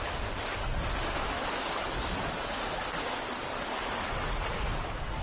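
Open-ocean waves rushing and sloshing around a sailing catamaran under way, with wind on the microphone: a steady rushing noise over a deep rumble that swells a little about half a second in and again near the end.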